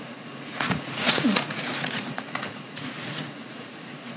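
Paper pages rustling and being turned in a binder close to the podium microphones, in a series of short rustles, the loudest about a second in.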